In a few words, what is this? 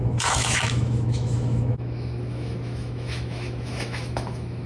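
rustle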